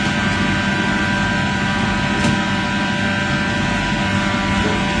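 Steady hum of commercial kitchen ventilation: the extractor hood fan and kitchen machinery running at an even level with a constant low drone and a few steady tones. A faint tick about two seconds in.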